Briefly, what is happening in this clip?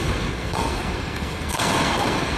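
Badminton rackets striking a shuttlecock in a rally.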